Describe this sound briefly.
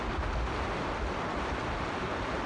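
Steady rush of a flowing mountain creek.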